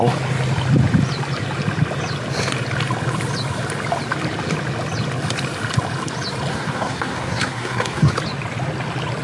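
Small fish flopping on dry grass and pine needles: faint scattered rustles and light ticks over a steady hiss, with a couple of louder rustles in the first half-second.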